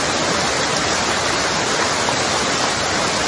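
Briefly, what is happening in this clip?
Flood-swollen mountain creek rushing fast over rocks, a steady, loud rush of water.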